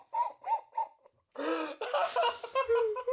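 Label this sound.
laughter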